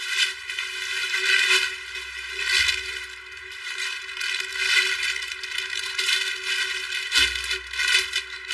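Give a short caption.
Plastic garment bags crinkling and rustling irregularly as bagged clothes are picked up and handled.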